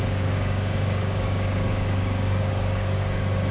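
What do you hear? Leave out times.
Engine of a four-wheel-drive truck running steadily as it drives up a dirt track, heard from inside the cab. It makes a deep drone with a steady whine above it.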